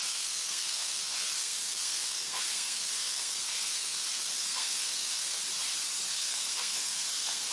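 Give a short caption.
Steam locomotive's cylinder drain cocks blowing steam in a loud, steady hiss as the engine pulls away. The hiss starts suddenly, with faint regular ticks under it.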